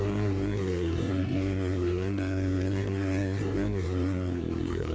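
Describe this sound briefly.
Dirt bike engine revving hard under load on a steep, muddy trail climb.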